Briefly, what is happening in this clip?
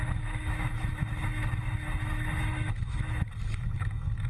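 Mountain bike riding down a rough trail.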